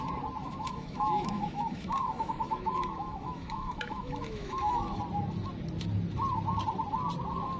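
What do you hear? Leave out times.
Many caged zebra doves (perkutut) cooing at once, their quick stuttering coo phrases overlapping into a near-continuous chorus with only brief gaps.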